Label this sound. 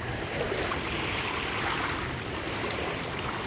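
waves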